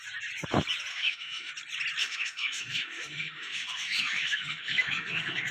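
Many caged parrots squawking and chirping at once, a dense, unbroken aviary chatter, with a single dull knock about half a second in.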